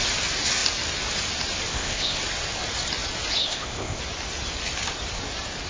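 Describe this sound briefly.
Outdoor nature ambience: a steady hiss with short bird chirps scattered through it, about eight in all.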